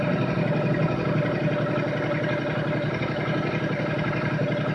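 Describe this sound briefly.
Motorcycle engine running steadily.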